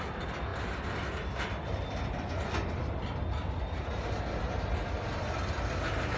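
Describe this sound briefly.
CSX manifest freight train's boxcars and tank cars rolling slowly past: a steady rumble of steel wheels on the rails, with a few faint knocks.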